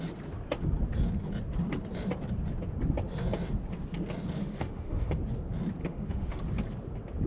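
Wind and water rumbling around a small fishing boat at sea, with scattered sharp clicks and knocks from the boat and its gear.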